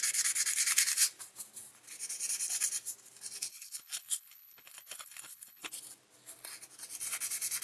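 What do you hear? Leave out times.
Sanding sponge rubbed in quick short strokes over a bare die-cast metal toy-car body.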